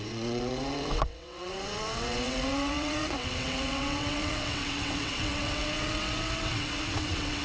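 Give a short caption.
BMW S1000RR's inline-four engine accelerating hard.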